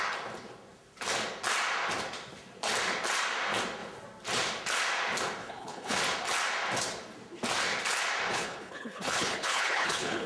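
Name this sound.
audience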